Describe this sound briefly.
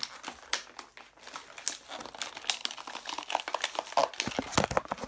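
Toy packaging, a cardboard box and clear plastic insert, being torn open and crinkled by hand to get the figure out: long spells of irregular crackling and tearing.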